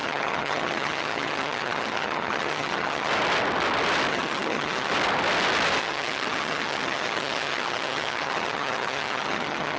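Loud, steady wind rushing over the microphone while riding a moving motorcycle, with no engine note standing out.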